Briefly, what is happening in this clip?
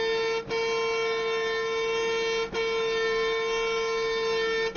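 Bus horn honking: three short toots.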